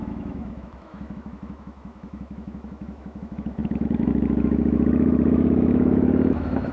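Kawasaki Vulcan VN900 V-twin engine with the throttle eased off through a tight hairpin, running quieter with its slow firing pulses audible. About three and a half seconds in it is opened up and pulls loud up a steep hill, with a brief dip near the end.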